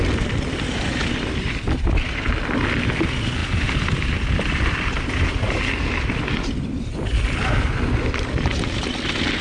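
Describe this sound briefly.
Mountain bike descending a dirt singletrack: steady rumbling wind buffeting the camera microphone over tyre noise on the dirt, with frequent short knocks and rattles from the bike over bumps.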